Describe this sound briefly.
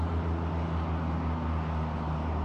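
Wind rushing over the microphone of a moving road bicycle, a steady low rumble, mixed with the continuous noise of passing freeway traffic.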